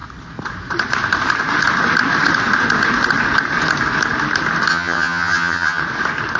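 Group applause: many hands clapping, starting about half a second in and easing off just before the end.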